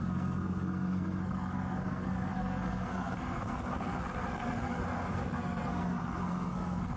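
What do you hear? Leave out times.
Ram 2500's 6.7 Cummins turbo-diesel inline-six running while the truck drives at road speed, heard from the cab with the windows down, along with road and wind noise. Its steady drone shifts to a new pitch a few times.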